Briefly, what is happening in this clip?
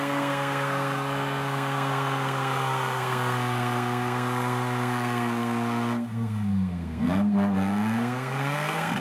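Off-road 4x4's engine running under load, holding steady revs.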